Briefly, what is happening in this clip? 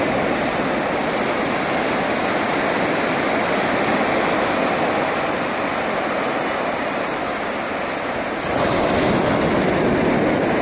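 Small ocean waves breaking and washing up a shallow sandy beach.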